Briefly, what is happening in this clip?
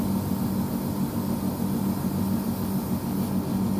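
Split air conditioner outdoor unit running: a steady compressor hum under the whirr of its condenser fan. The unit is being run while refrigerant is let out of it, which the technician says was overcharged and not cooling.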